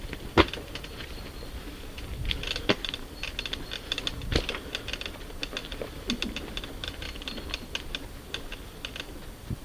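Mountain bike riding over a stony forest trail: irregular rapid clicks and rattles from the bike and the gravel under the tyres, with a few louder knocks, over a steady low rumble.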